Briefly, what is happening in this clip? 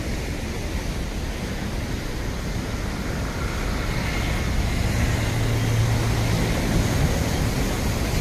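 Rough monsoon sea: heavy surf breaking on a rock seawall and rushing back, a loud, steady rush of water.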